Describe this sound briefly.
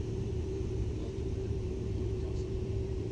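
Cabin noise of a Boeing 747-400 Combi taxiing with its GE CF6-80C2 engines at low power: a steady rumble with a constant hum, holding level throughout.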